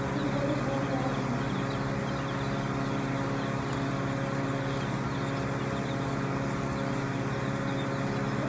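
Steady motor hum with a flock of young chicks peeping faintly.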